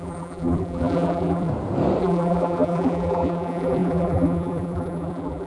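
Road vehicle passing: a low rumble that swells about a second in and eases off toward the end.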